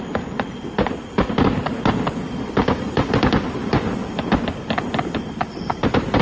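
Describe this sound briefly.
Fireworks display: aerial shells going off in quick volleys of sharp bangs.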